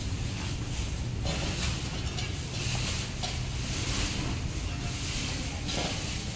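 Brooms sweeping dry leaves and dirt across bare ground in uneven swishes, several strokes a few seconds apart, over a steady low rumble of wind on the microphone.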